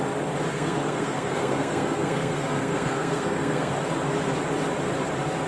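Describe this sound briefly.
Large industrial electric motor and the machine it drives running steadily, a loud constant hum with several steady tones.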